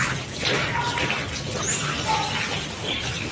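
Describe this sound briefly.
Water from a garden hose running into an aluminium basin of clothes, with splashing and sloshing as the laundry is worked by hand.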